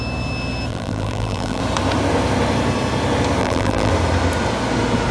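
Tipper truck's diesel engine running steadily while its hydraulics raise the loaded dump body to tip coal, growing slightly louder. A short high beep sounds near the start, and there is a faint click about one and a half seconds in.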